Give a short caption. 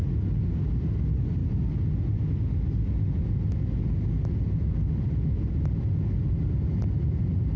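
Airliner cabin noise on approach to landing: a steady low rumble of the jet engines and rushing air, heard from inside the cabin, with a faint steady hum over it.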